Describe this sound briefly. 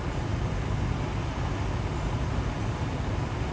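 Steady road and engine rumble heard from inside a moving car, strongest in the low range.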